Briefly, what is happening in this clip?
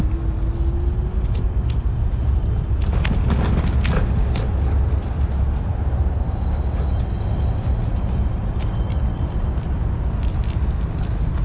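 Electric rental scooter rolling over rough, cracked asphalt.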